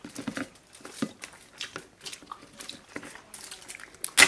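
Eating sounds of a seafood boil, chewing and smacking, with short crackles of shells being handled. One loud crackle comes near the end.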